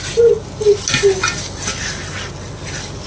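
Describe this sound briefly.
Plastic-gloved hand rubbing spice paste into raw rabbit and chicken pieces in a steel tray, with faint squishing and rustling. Short chirp-like calls are the loudest sounds.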